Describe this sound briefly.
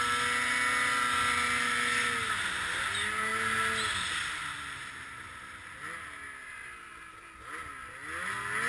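Ski-Doo 800R snowmobile's two-stroke twin engine running under throttle through deep snow.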